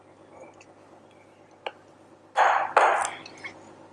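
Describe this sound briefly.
Silicone spatula working mascarpone cream into a stainless-steel dish: light clicks and taps against the dish and bowl.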